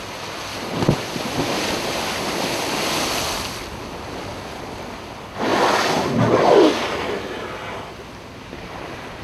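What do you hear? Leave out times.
Wind and sea noise on open water.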